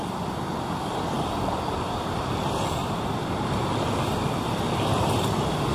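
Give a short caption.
City street traffic.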